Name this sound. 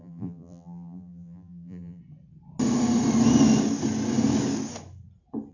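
cordless drill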